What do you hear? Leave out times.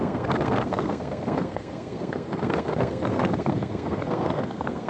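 Wind rushing over a mobile phone microphone held out of a moving passenger train, with the coach's running noise on the rails beneath it.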